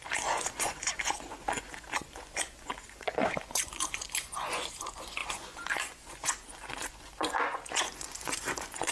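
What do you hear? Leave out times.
Close-up eating sounds: biting and wet chewing of a soft, rice-filled food dipped in sauce, with many small crunchy clicks from the mouth.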